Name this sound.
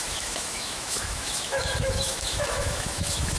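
footsteps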